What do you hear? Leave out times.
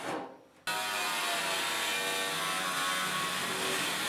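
A few short scraping strokes.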